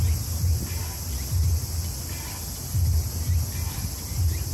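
Outdoor ambience: irregular low rumbles of wind on the microphone over a steady high chorus of crickets.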